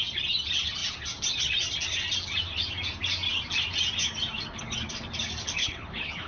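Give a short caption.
A flock of budgerigars chattering without a break: a dense twittering peppered with many short, sharp chirps.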